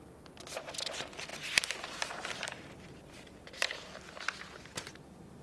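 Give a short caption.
Sheets of paper rustling as pages of a stack of handwritten letters are turned over.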